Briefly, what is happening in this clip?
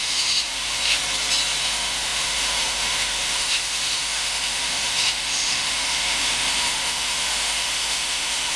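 Bavaria SL 130i mobile bandsaw mill running.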